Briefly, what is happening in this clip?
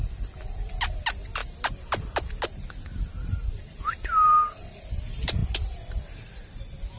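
Steady high-pitched insect chorus, with scattered bird calls over it.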